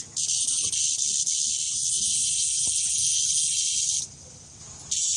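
A cicada on the ground buzzing loudly in long bursts while a dog noses at it. The buzz breaks off for a moment early on, stops for about a second near the end, then starts again.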